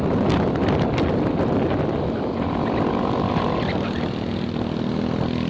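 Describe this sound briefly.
Motorcycle engine running steadily at road speed, with wind rushing over the microphone.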